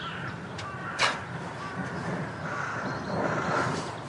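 Outdoor ambience with birds calling in the background, and a single short sharp knock about a second in.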